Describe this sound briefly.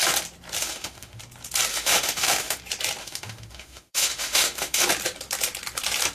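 Plastic-foil wrappers of 2022 Optic football hobby card packs being torn open and crinkled by hand, again and again.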